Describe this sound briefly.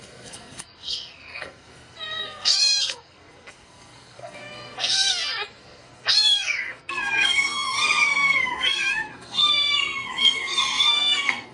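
Cat meowing over and over in long drawn-out calls, a cat calling for a mate.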